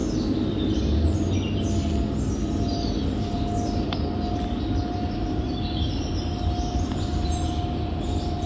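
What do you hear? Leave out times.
Many small birds chirping and singing at once, short calls overlapping throughout, over a steady low background rumble.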